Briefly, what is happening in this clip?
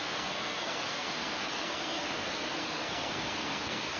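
Steady rushing noise of river water flowing.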